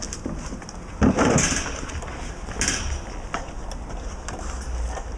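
Dogs play-wrestling at a person's feet: brief scuffling noises, loudest about a second in and again about two and a half seconds in, with a few faint clicks.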